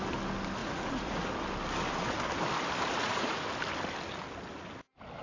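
Steady rushing wash of beach surf and moving water, with a sudden brief break near the end.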